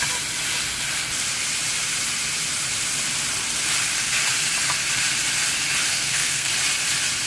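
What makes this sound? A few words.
frying pan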